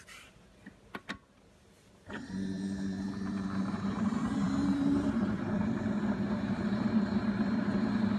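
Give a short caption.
Single-serve K-cup coffee brewer being handled, with scattered clicks and knocks as the pod goes in and the machine is worked.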